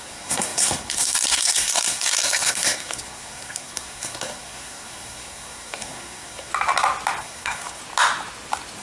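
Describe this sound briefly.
Thin clear plastic toy part crinkling as it is handled and pressed into a green plastic ring, with small plastic clicks and taps between.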